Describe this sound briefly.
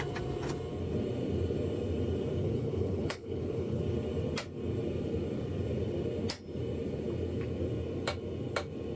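Hand hammer striking glowing wrought iron on an anvil.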